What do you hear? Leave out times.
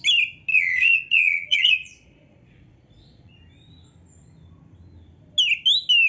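Black-breasted Oriental magpie-robin (kacer) singing loud, quick runs of varied high whistled notes and trills in three bouts.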